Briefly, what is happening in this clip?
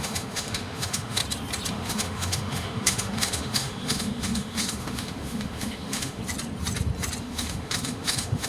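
Hand shears snipping twigs off a Fukien tea hedge: a quick, irregular run of sharp clicks and snips.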